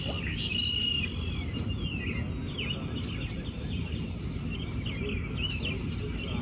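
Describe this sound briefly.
Birds chirping over a low, steady outdoor rumble, with two sharp clicks.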